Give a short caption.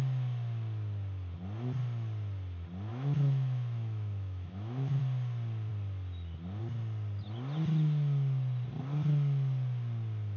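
Ford Fiesta ST180's turbocharged 1.6-litre four-cylinder engine revved over and over through a Cobra Sport 3-inch resonated stainless steel cat-back exhaust.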